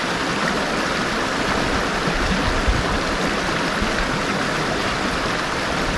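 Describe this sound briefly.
Shallow river water rushing steadily over a muddy bed.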